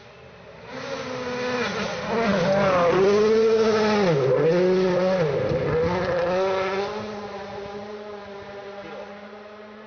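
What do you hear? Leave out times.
A 2017 World Rally Car's 1.6-litre turbocharged four-cylinder engine at full throttle, approaching, passing close by and fading away. Its pitch drops sharply and climbs again a few times mid-pass, with a hiss of tyres on gravel while it is loudest.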